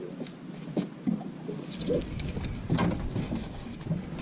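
Scattered knocks and clicks, the loudest about three seconds in, with wind rumbling on the microphone from about two seconds in.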